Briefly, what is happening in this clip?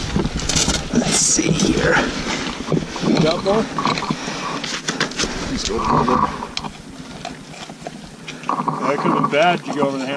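Rustling and scattered clicks and knocks from gloved hands working at an ATV wheel and hub, with muffled voices now and then.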